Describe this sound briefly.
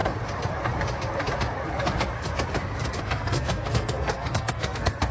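Miniature railway train running, with a steady low rumble and frequent clicks of its wheels over the rail joints.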